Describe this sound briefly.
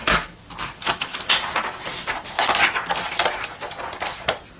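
Thin plastic membrane switch sheets of a keyboard crinkling and rustling as they are handled and lifted out, with irregular clicks and taps against the plastic keyboard case.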